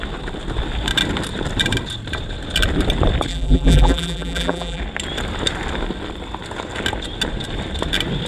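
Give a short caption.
YT Tues downhill mountain bike rolling down a dirt forest singletrail.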